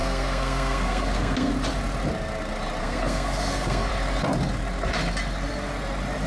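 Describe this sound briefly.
Side-loading garbage truck running, its engine revving up and falling back as the hydraulic arm lifts and empties wheelie bins.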